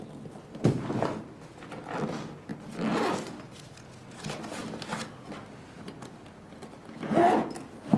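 Bag being handled: a series of short, irregular rustling strokes, the loudest near the end.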